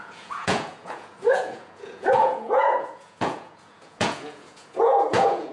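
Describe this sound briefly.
Border collie barking and yipping excitedly in short clusters, over the repeated sharp bounces of a basketball being dribbled on a concrete garage floor.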